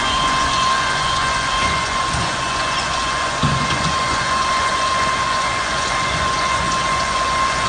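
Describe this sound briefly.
Weber kettle rotisserie's electric spit motor running, a steady whine under an even hiss that fits light rain.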